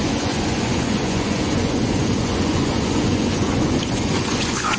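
Steady rush of wind buffeting the microphone over breaking surf. Near the end comes the splashing of feet wading quickly through shallow water.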